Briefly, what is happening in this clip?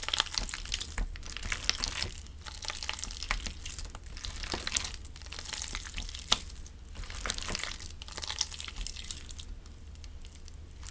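Hands squeezing and kneading wet gym chalk mixed with charcoal powder into a paste: a continuous wet squish with many small crackling clicks and pops.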